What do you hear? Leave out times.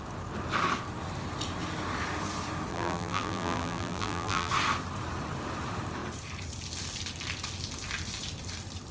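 Garden hose spraying water against a car's body panels, rinsing the car, with splashing and dripping.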